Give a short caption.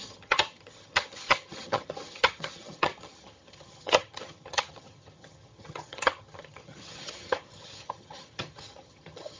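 Plastic screen bezel of an Asus X54C laptop being pressed onto the display lid.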